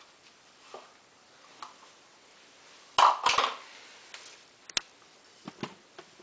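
Handling noises: a loud rustling scrape about three seconds in, then a sharp click and a few smaller clicks and knocks.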